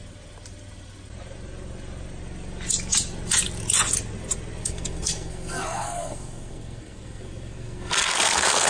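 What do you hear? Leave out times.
A car's engine running low and steady while its tyre rolls over and crushes plastic objects and dry pasta.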